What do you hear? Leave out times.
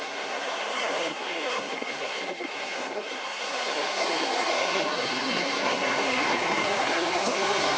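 GWR Class 800 Hitachi intercity train running along the platform.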